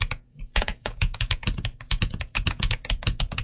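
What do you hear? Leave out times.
Typing on a Xinmeng M87Pro mechanical keyboard with Gateron EF Grayish linear switches and DSA-profile PBT keycaps.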